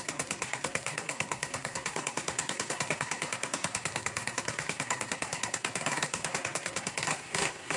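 Honda TMX155 single-cylinder four-stroke motorcycle engine running through an aftermarket exhaust pipe, with a rapid, even firing beat. Its improvised ignition, an XRM125 CDI on battery supply, is firing. The beat turns uneven in the last two seconds or so.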